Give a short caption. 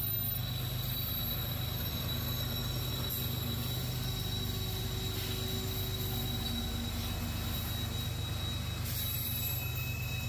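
Mid-train distributed-power diesel locomotives of a CSX manifest freight passing at close range: a steady heavy diesel engine rumble with wheels rolling on the rails.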